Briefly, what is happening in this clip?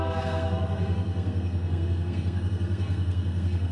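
US&S teardrop railroad crossing bell ringing steadily at the active crossing. An approaching train's horn cuts in with three blasts.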